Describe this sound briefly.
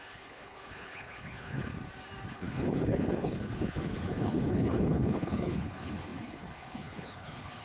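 Quadcopter camera drone's propellers whining with several steady tones while it hovers and flies overhead.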